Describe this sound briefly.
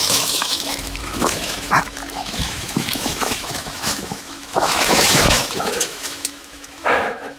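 Leaves, ivy and branches rustling and cracking as someone pushes and crawls through dense undergrowth, in uneven bursts, with a few short sharp sounds among them.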